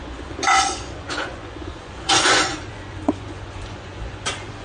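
Kitchen dishes and utensils clinking and clattering: a ringing clink under a second in, a longer clatter at about two and a half seconds, and a sharp tick shortly after.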